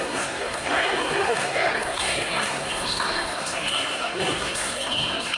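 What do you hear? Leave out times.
Table tennis balls clicking off rubber paddles and the table in rallies, over steady background chatter of voices in a large hall.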